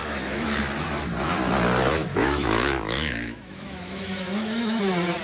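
Off-road dirt bike engines revving hard under load on a steep dirt hill climb, pitch rising and falling as the throttle is worked, loudest about one and a half to two and a half seconds in.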